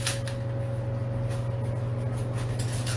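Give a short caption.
Cauliflower leaves being snapped and ripped off the head by hand.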